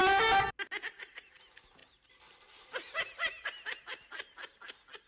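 A loud sound lasting about half a second at the start, then a person laughing hard in short, high, rapidly repeated bursts.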